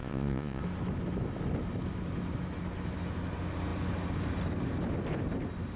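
A MARC commuter train's diesel locomotive running steadily while the train stands at the platform, an even low hum, heard from inside a car.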